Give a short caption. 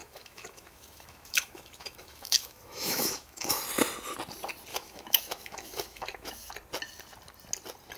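Close-miked eating.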